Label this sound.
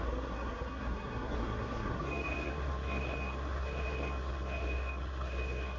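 snowmobile engine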